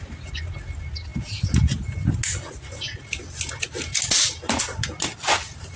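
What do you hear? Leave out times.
Metal parts of a rear drum brake being handled: scattered clicks and clinks as the brake shoes and their springs are worked off the backing plate.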